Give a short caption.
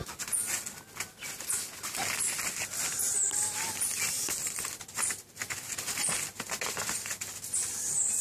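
Goats scuffling and shoving on ground strewn with dry leaves and debris: irregular rustling and scattered sharp knocks.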